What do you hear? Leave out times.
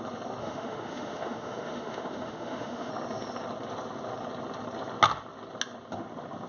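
Kitchen handling sounds: scattered clicks and knocks of dishes, utensils and containers being moved on a counter, over a steady background noise.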